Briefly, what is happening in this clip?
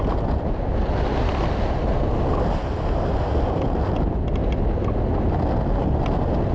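Wind rushing over a wing-mounted camera's microphone as a hang glider flies in strong, gusty wind: a steady rushing noise that swells and eases.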